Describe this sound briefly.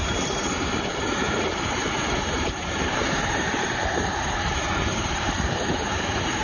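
Casa C-295W's two Pratt & Whitney PW127G turboprop engines running on the ground after start, propellers turning: a steady, loud rush with high turbine whines that drift slightly in pitch.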